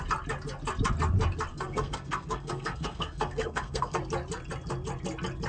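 Water glugging out of a plastic bottle as it is poured into a stainless steel kettle, a quick, even run of gulps that stops near the end.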